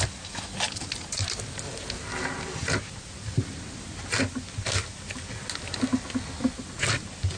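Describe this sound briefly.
Hands mixing a thick lilac slime into a crumbly clay muffin, making crunching and sticky popping clicks at irregular intervals.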